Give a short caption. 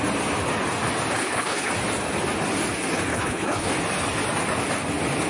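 Roller coaster car rolling along its steel track close by, a loud, steady rumble and clatter of wheels on rails.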